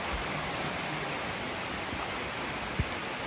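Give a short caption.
Steady rain falling in rainforest.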